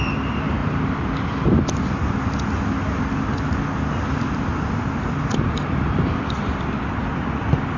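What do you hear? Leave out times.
Steady outdoor city background noise: a continuous traffic rumble and hum.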